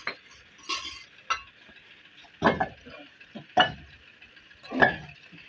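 Bricklaying: a mason's steel trowel scraping and clinking on brick and mortar. Then come three heavy knocks about a second apart as bricks are worked into the wall.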